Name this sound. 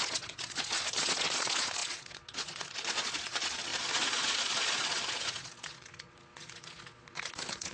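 plastic wrapper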